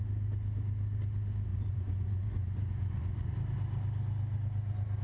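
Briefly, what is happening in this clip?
Amtrak GE Genesis P32AC-DM diesel locomotive running under power with a steady low engine drone as it approaches.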